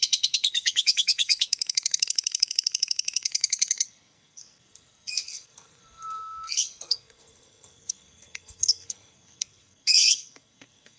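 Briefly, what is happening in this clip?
Fischer's lovebird singing: a long, rapid chattering trill.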